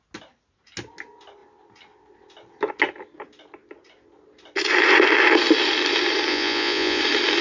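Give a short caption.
Scattered small clicks and knocks from a portable suitcase turntable being handled.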